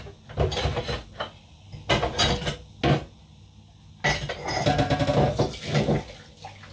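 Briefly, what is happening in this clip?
Dishes and cutlery clattering and clinking in a kitchen sink as they are washed by hand.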